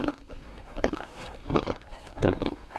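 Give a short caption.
Close-up crunching of purple-coloured crushed ice as it is bitten and chewed and scooped with a metal spoon.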